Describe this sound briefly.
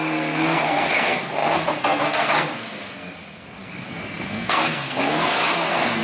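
Diesel drag-race pickup truck's engine revving up and down repeatedly during a burnout, with its rear tyres spinning and squealing on the pavement.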